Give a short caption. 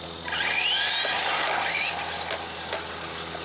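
Tamiya TT-01 RC car's electric motor whining up in pitch with each burst of throttle, about five rising whines as the car accelerates and turns.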